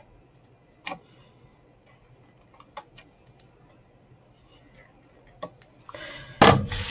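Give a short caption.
Scissors snipping black card stock.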